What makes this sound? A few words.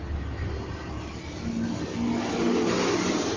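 bus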